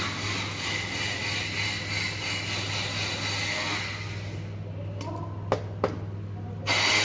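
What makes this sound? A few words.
angle grinder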